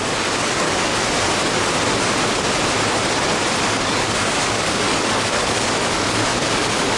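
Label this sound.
waterfall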